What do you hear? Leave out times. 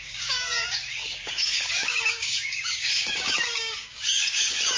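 Baby conures begging during hand-feeding: a continuous harsh rasping squawk.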